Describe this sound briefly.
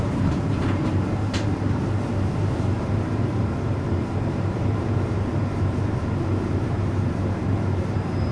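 Inside the car of a 1975 Otis traction service lift travelling upward: the steady low hum and rumble of the ride.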